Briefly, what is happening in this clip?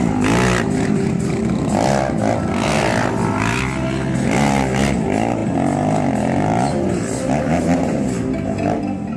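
Sport motorcycle engine revving up and down over and over as it is ridden through stunts, its pitch rising and falling repeatedly.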